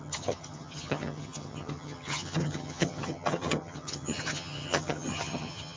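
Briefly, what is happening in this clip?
Water lapping and sloshing against a small fishing boat's hull, with scattered close knocks and handling noises from working a fishing line.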